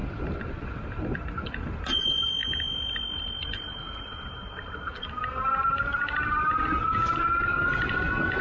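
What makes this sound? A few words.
e-bike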